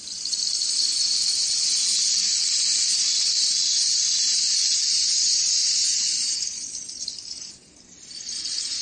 single track studio recording with 30” rainstick played to emulate the sound of a tranquil surf, recorded at 6-feet, centered, at Soundwell home studio, Boise Idaho USA, on Zoom H4 mic